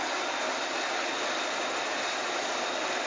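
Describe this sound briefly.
ATR 42-300's Pratt & Whitney PW120 turboprops running on the stand.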